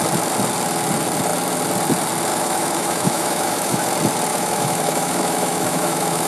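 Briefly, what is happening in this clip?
20U industrial zig-zag sewing machine running steadily, stitching hand-guided embroidery into hooped fabric.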